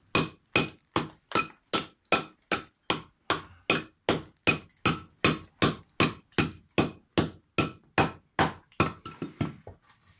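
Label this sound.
hammer on stone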